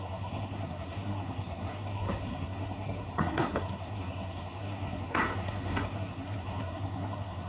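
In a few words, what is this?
gas burner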